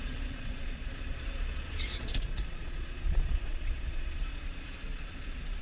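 Massey Ferguson 6480 tractor's six-cylinder diesel engine running steadily, heard from inside the cab. A short clatter comes about two seconds in, and a low bump about a second later.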